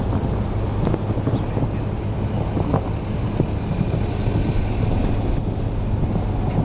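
Steady low rumble of wind buffeting the microphone, with scattered soft thuds of a horse's hooves cantering on sand.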